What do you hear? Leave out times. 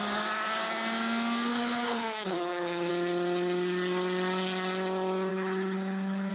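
Rally car engines at full throttle on a special stage: revs held high.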